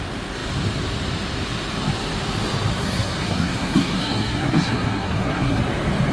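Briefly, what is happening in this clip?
A train running on the track, growing steadily louder as it approaches.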